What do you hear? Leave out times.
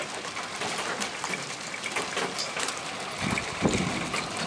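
Hailstorm: hailstones and rain pelting the ground and nearby surfaces, a dense steady clatter of many small ticks over the hiss of rain.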